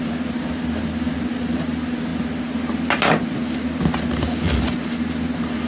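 Hands handling a chipboard drawer on a craft table: a few light ticks and one sharp tap about two and a half seconds in, over a steady low hum.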